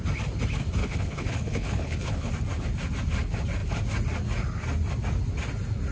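Foam applicator pad rubbing liquid wax onto a travel trailer's painted side, a faint repeated swishing of short back-and-forth strokes over a low steady rumble.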